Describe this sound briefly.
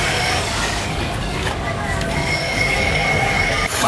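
Small DC motor of a homemade toy truck running with a steady high whine, its bottle-cap wheels rolling on a wooden floor.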